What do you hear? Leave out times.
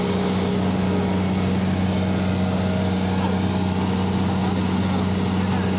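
Concrete mixer truck's diesel engine running steadily with an even low drone while the truck discharges concrete down its chute.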